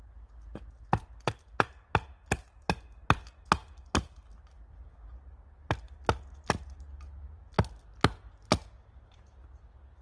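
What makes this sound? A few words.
hatchet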